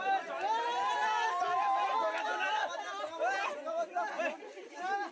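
A group of people talking and calling over one another: loud, overlapping chatter with no words standing out clearly.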